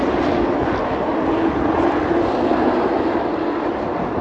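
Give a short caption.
Engines of a pack of race trucks running at racing speed around the oval.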